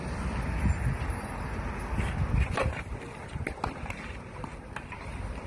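A tennis serve: one sharp pock of the racket striking the ball about two and a half seconds in, followed by a few fainter ball hits and bounces, over a steady low rumble of wind on the microphone.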